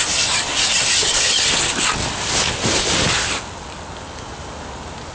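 Rustling noise with a few light knocks, dropping suddenly to a faint outdoor hush about three and a half seconds in.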